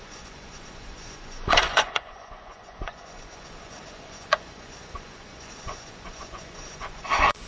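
A single shotgun shot about one and a half seconds in, followed at once by a few lighter mechanical clicks. Then faint handling knocks and a short rustle near the end.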